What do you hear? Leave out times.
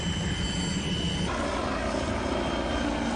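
Helicopter noise.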